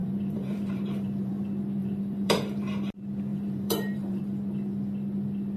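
Metal cutlery on a ceramic plate over a steady low hum: a knife scrapes briefly against the plate about two seconds in, and a spoon clinks sharply on it a little later.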